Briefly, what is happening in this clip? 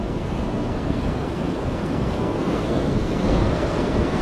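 Ocean surf washing in steadily, with wind rumbling on the microphone.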